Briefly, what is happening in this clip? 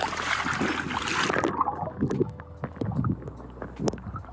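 Water splashing and sloshing as a phone is dipped into the lake.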